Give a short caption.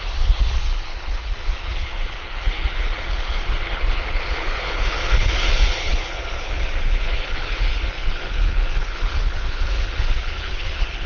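Boeing 737-800's twin CFM56 jet engines running as the airliner rolls along the runway.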